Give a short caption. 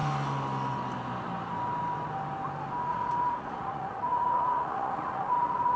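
Japanese ambulance siren.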